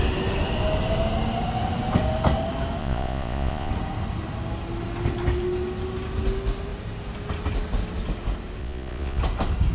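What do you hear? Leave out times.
JR Central 313 series electric train pulling away and accelerating: a whine rising in pitch from its traction motors over the rumble of the wheels, with a few clicks as the wheels cross rail joints. It gradually fades as it moves off down the line.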